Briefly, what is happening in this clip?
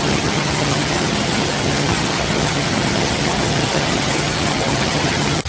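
Waterfall rushing in a steady, even roar of falling water.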